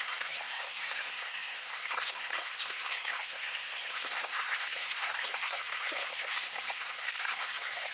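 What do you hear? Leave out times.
Shallow stream water trickling and splashing as raw squid are rinsed by hand in the current.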